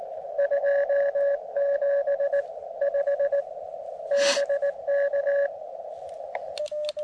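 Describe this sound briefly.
Morse code (CW) from a portable amateur radio transceiver: a single tone keyed on and off in dots and dashes.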